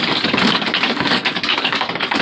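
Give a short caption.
Hail and heavy rain pelting an RV's roof and walls.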